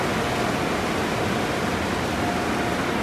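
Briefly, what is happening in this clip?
Conveyor tunnel car wash at work on a car: water spray jets and foam applicators hissing against the body and spinning cloth wrap brushes sweeping it, a steady rushing wash of noise with a faint steady whine underneath.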